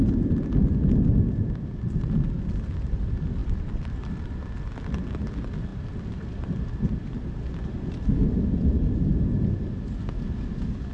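Steady rain with thunder rumbling low, loudest at the start and again about seven and a half seconds in.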